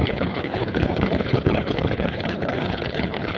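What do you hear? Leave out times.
Wind rushing over the microphone of a camera riding on a mountain bike on a dirt and gravel track, mixed with tyre noise and scattered small clicks and rattles from the bike over the rough ground.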